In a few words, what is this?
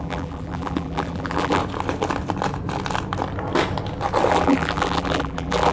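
plastic bag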